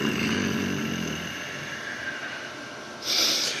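A man's long, rough, snore-like exhalation that fades over about three seconds, followed near the end by a sharp, loud intake of breath.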